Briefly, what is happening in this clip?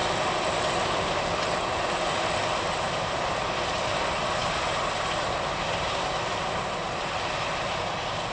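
Gomselmash KZR-10 "Polesie Rotor" combine harvester running while harvesting grain.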